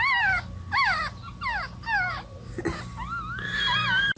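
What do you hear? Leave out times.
Newborn pug puppies squeaking and whining, high wavering cries that rise and fall in pitch.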